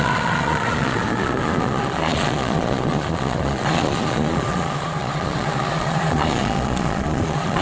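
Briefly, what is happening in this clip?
Diesel switcher locomotive engine running steadily, a low drone with a higher whine above it that slowly rises and falls in pitch, and a few faint clanks.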